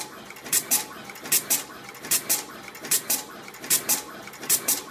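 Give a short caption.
Automatic single-head wire twisting and terminal crimping machine running continuously.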